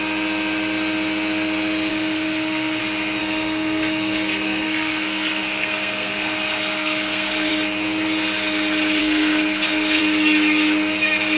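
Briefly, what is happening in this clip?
Dremel rotary tool running at a steady speed, a constant motor whine, while a needle file is held against the pin spinning in its chuck, rasping the pin's rounded nail head flat.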